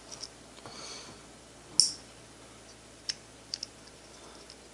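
Small sharp clicks and taps as a tiny bearing is pushed back into a baitcasting reel's side plate by hand. The sharpest click comes about two seconds in, followed by a few lighter ticks.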